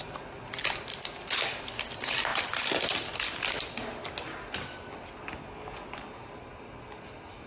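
Foil trading-card booster-pack wrappers crinkling as they are handled, in dense crackly bursts for a few seconds, followed by a few light clicks of cards being handled and sorted.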